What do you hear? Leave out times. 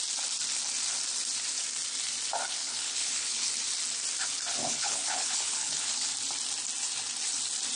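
Slices of vegetarian meat sizzling steadily in a little olive oil in a frying pan, with a few short clicks of a fork against the pan as the pieces are turned over.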